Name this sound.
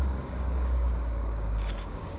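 plastic bag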